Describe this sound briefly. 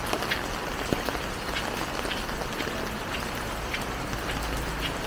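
Steady rain falling.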